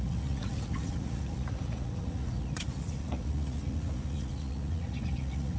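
A low, steady hum from a small motor, with a single sharp click about two and a half seconds in.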